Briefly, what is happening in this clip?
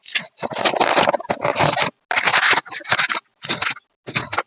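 A cardboard toy-car box being cut and torn open and its clear plastic blister tray pulled out.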